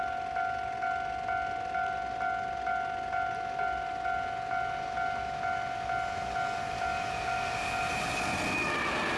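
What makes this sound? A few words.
freight train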